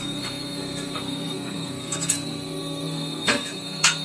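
A 3.5 kg Suprito drum coffee roaster running with a steady hum, preheated just before the beans are charged. A few short clicks and knocks sound over it, the loudest near the end.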